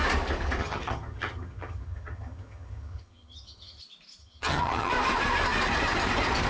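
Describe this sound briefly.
Zetor 4911 tractor's three-cylinder diesel engine on start attempts after ten years standing.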